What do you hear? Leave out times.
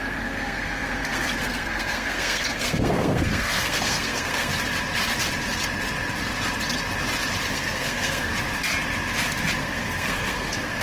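Steady drone of a river ferry's engine, with a few light clinks of a spoon and pot on the stove.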